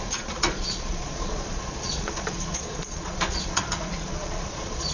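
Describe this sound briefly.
Wooden skewers of steamed chicken tikka knocking and scraping against a perforated stainless-steel steamer basket as they are lifted out: scattered light clicks and clinks.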